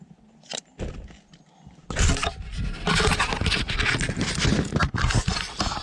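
Camera handling noise: the microphone rubbing and knocking against clothing and a backpack. It becomes loud, irregular rustling and scraping with sharp knocks about two seconds in, after a nearly quiet start.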